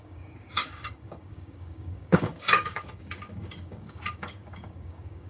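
Small metal scrap parts and hand tools clinking and knocking on a wooden workbench, including a cordless impact driver being set down. There are a few sharp knocks, the loudest about two seconds in, with lighter clinks between them.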